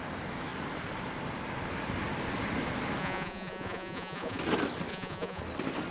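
Street ambience: a steady hum of traffic with birds chirping, and a brief knock about four and a half seconds in.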